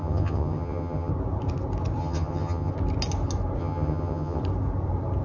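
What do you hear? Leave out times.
Small steel pliers clicking and scraping against copper wire as a wrap is pinched shut around the brooch ring: a scatter of faint clicks.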